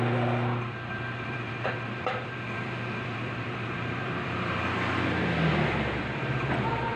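Metal lathe running with a flywheel clamped in its chuck, its motor giving a steady low hum, with a few sharp clicks in the first couple of seconds and a broad noise that swells from about five seconds in.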